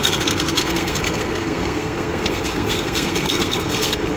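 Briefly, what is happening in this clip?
Original Prusa XL 3D printer running, its stepper motors making short pitched chirps. After a sudden cut comes a steady mechanical hum.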